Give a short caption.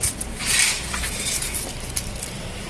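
Crackling and soft tearing as jackfruit bulbs are pulled free of their stringy fibres by a hand in a crinkling plastic glove.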